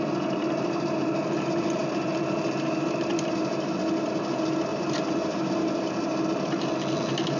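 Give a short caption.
Drill press running steadily as its twist bit bores through a short piece of wooden dowel.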